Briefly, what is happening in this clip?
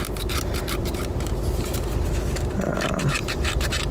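Scratch-off lottery tickets being scratched: a long run of quick, rasping strokes scraping off the coating, with short pauses between bursts.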